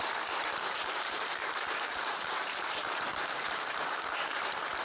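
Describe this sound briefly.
Audience applauding steadily, a dense crackle of many hands clapping with no break.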